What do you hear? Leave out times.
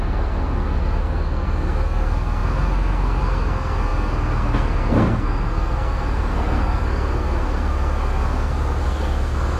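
Heavy truck's diesel engine running steadily at low revs, heard from inside the cab as the truck reverses slowly.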